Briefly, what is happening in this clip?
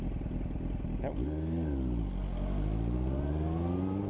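Motorcycle engine running at low revs.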